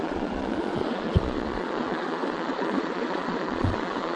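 Small, shallow stream running over a stony riffle: a steady rushing of water.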